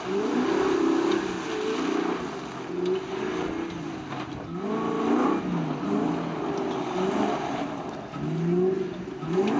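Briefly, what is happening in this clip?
A modified off-road 4x4's engine revving hard, its pitch rising and falling again and again as the vehicle is driven fast over a dirt course.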